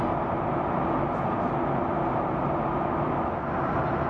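Steady roar of engine and airflow noise inside the cabin of a Boeing 737-900ER in flight, heard at a window seat near the wing and its CFM56 engine.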